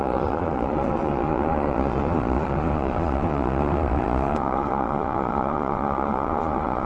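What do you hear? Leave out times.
Docklands Light Railway train running through a tunnel, heard from inside the carriage: a steady rumble of wheels on rail with a constant hum.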